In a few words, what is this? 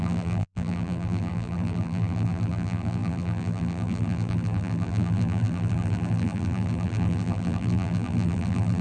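vegetable cutter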